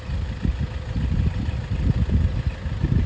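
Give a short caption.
Car driving, heard from inside the cabin: an uneven low road and engine rumble with a steady hum underneath.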